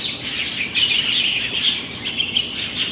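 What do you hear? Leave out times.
Steady high-pitched chirping of birds and insects, dense and unbroken, from the surrounding grassland.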